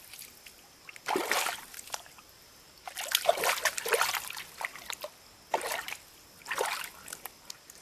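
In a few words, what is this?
water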